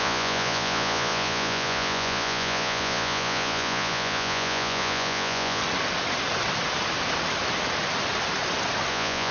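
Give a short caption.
Recorded rain falling steadily.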